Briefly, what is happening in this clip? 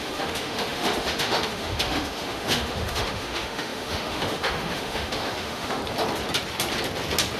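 Rain and small hail falling steadily on grass, bare earth and a pond: a dense patter of many small sharp impacts.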